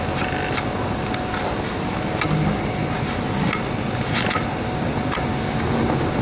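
A handful of faint, sharp clicks at uneven intervals over near-silent room tone. The loudest comes as a close pair about four seconds in.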